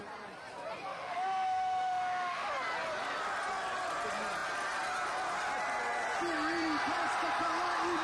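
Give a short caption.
Football crowd cheering and yelling for a touchdown run, many voices shouting at once.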